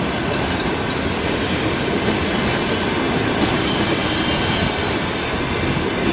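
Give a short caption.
Russian Railways passenger coaches rolling past at low speed as a train pulls out, a steady rumble of wheels on rails with a thin, high wheel squeal at times.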